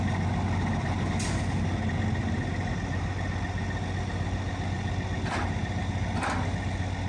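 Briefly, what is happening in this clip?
A semi truck's diesel engine running steadily, with scattered sharp knocks and clanks.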